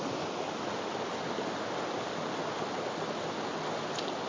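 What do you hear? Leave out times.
Steady rush of a mountain trout stream's flowing water.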